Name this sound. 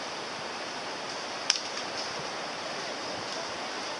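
ambient noise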